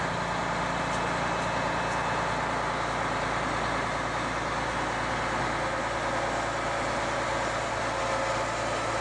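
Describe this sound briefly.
Mobile crane's diesel engine running steadily while it lifts a load.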